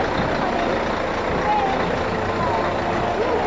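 A lorry passing slowly with its engine running, a steady rumble, with scattered voices of people around it.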